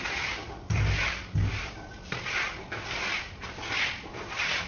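Long-handled floor squeegee scraping back and forth across a wet floor, a run of swishes about one or two a second. Two dull thumps about half a second in are the loudest sounds.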